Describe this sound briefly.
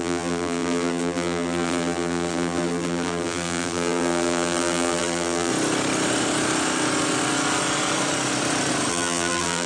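Two single-cylinder four-stroke ATV engines, a Honda ATC250SX three-wheeler and an Arctic Cat DVX 400 quad, running together.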